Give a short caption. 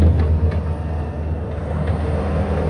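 Bobcat skid-steer loader's diesel engine running steadily with a deep hum as the loader pushes and levels loose soil with its bucket.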